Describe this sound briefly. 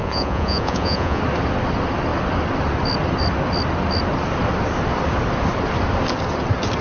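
Steady outdoor city ambience with a low rumble and faint high chirps that repeat in short runs of three or four.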